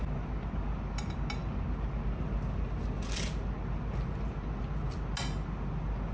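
Metal kitchen tongs clicking and tapping against a baking tray and a ceramic dish while roasted red peppers are moved: a few light clicks, a short scraping burst near the middle, and one sharp loud tap later on, with a last smaller click near the end.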